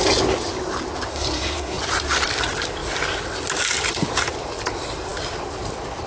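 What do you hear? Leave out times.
Mostly quiet, with a few faint scrapes and light knocks from soil mix and a plastic garden sieve being handled in a metal wheelbarrow.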